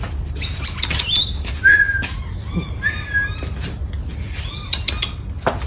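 Rainbow lorikeet giving short chirps and a quick run of chattering calls, with a couple of brief whistled notes, and a few sharp clicks about five seconds in.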